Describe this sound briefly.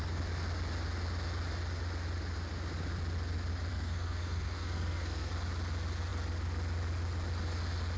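A tugboat's diesel engines running with a heavy, steady low drone.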